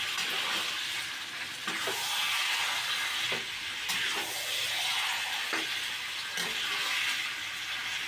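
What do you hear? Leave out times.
Chicken in a thick masala sizzling in a kadai while a metal spatula stirs it, with irregular clicks and scrapes of metal on the pan over a steady sizzle. The masala is being stirred so the spices don't stick.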